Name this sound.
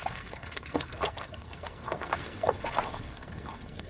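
water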